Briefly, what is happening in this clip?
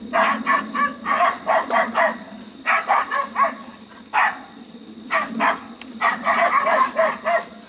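A dog barking over and over in quick runs of short barks, with brief pauses between the runs.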